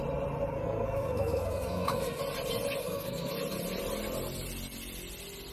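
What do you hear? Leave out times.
Ring gas wok burner running with a steady rushing noise while a steel ladle scrapes and swirls liquid around a carbon-steel wok.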